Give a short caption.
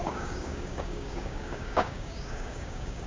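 Insects chirring steadily at a high pitch in the outdoor background, with scattered faint clicks.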